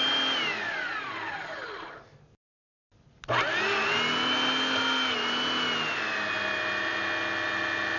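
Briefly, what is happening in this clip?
Electric hydraulic pump motor driving a square-drive hydraulic torque wrench, running steadily under pressure near 8,000 psi.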